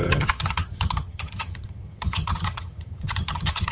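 Typing on a computer keyboard: quick runs of clicking keystrokes with short pauses between them, entering a terminal command. A brief low hum at the very start.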